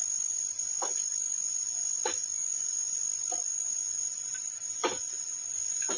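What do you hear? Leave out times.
Steady high-pitched insect chorus, with scattered short knocks and brief rustles from wooden poles and leaves as a lashed pole frame is climbed.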